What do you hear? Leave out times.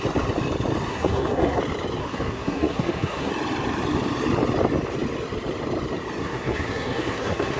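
Steady road and traffic noise heard while riding along a city street.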